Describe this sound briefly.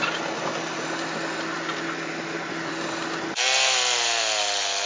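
A chainsaw revving up and down as it cuts through a fallen tree, the pitch rising and falling with the load, with its loudest burst a little before it stops. Before and after it, a steady engine hum; in the later stretch a vehicle is driving on a snowy road.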